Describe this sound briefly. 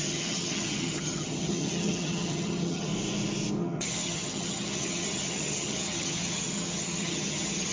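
Compressed-air gravity-feed paint spray gun hissing steadily as it sprays paint, over a steady low hum.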